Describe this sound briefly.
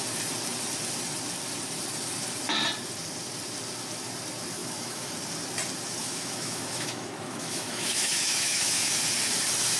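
Thick Kurobuta pork steak sizzling on a hot teppanyaki griddle.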